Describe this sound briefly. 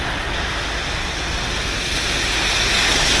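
Steady rushing outdoor noise of wind buffeting the microphone.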